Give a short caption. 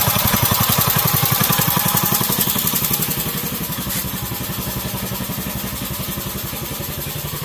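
Craftsman-badged Briggs & Stratton 5 hp single-cylinder engine on a mini bike running with an even, fast exhaust beat.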